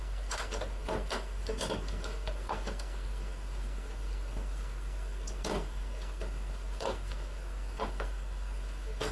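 Scissors blade used as a screwdriver, clicking and scraping in the screw heads of a door knob's mounting plate as its screws are undone. The light metal clicks come at irregular intervals, the sharpest about five and a half seconds in.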